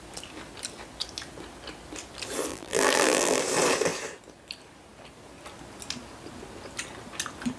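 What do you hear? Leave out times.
Mukbang eating sounds: chewing and light clicks of chopsticks on bowls.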